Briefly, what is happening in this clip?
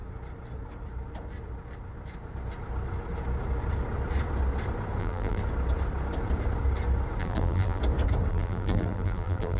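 Motor vehicle travelling along a rough track.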